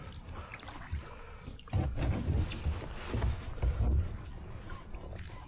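Kayak being paddled in against a rocky shore: paddle strokes and water sloshing around the hull, with four low thumps between about one and a half and four seconds in.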